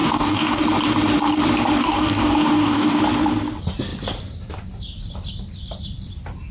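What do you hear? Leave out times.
Keurig single-serve coffee maker brewing: a steady hum with coffee pouring into a ceramic mug.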